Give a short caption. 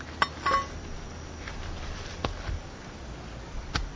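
Stones knocking and clacking against each other as they are picked up and set down on the ground by hand, a handful of sharp, irregular knocks.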